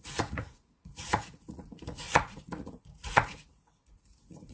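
Chef's knife chopping Korean radish into cubes on a wooden cutting board: sharp chops about a second apart, four strong ones with lighter ones between.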